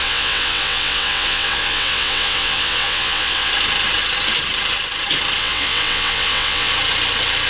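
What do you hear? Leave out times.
Massey Ferguson 4235 tractor working with a Taarup forage harvester harvesting silage: a steady machine drone with a high whirr.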